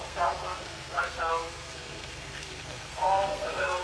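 Indistinct talking in three short bursts over a steady hiss of rain.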